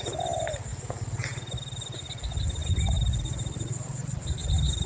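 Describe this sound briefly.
Marsh ambience.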